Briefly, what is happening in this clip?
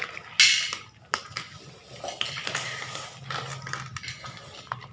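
Cats eating dry snacks from plastic dishes on a hard floor: irregular crunching and small clicks of kibble and plastic being nosed about, with a few sharper clatters.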